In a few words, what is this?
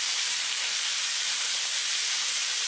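frying pan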